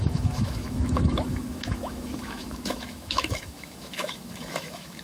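Dog lapping water from a plastic bowl: quick, irregular wet laps and splashes, busiest in the first couple of seconds and sparser after that.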